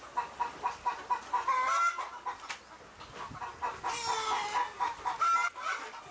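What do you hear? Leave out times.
A large flock of chickens clucking continuously, many birds calling over one another in quick repeated clucks.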